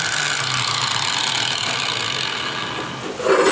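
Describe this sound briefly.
Handheld angle grinder grinding the edge of a steel flat bar, a loud whine that dips and wavers as the disc bites, cutting quickly into the steel.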